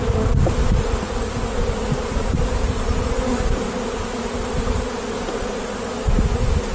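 Honeybees humming steadily over an open hive, with a few short low thumps as the wooden hive frames are shifted and one is lifted out.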